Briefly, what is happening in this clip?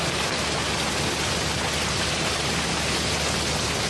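River cobbles and crushed coal pouring continuously out of a barge's cargo pile, a dense steady rush and clatter of tumbling stones, with a steady low hum underneath.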